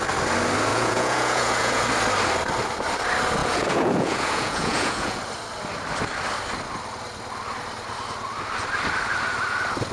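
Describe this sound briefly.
Dual-sport motorcycle engine running on a gravel track.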